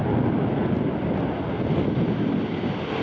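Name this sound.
jet engine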